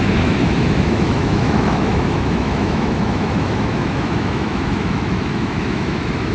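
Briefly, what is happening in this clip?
Ocean surf breaking and washing up the sand.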